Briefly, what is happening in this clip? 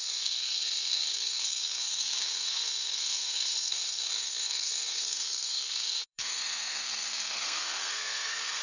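A handheld electric belt cutter grinding into a wooden log sculpture with a steady high whine.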